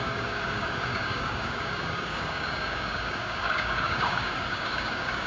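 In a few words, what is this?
river water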